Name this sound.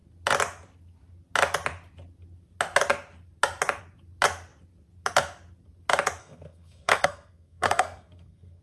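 pop-it toy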